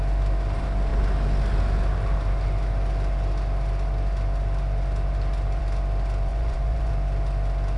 Montluel, Rue Simondy, a compressor
5 July 2011, ~11:00